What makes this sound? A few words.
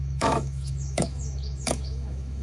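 chopping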